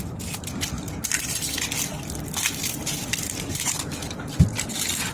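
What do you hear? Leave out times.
Plastic bags crinkling and rustling as raw fish and chicken are handled, in an uneven run of crackles.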